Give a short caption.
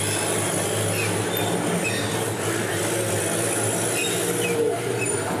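Heavy diesel truck engine running with a steady low hum and rumbling mechanical noise.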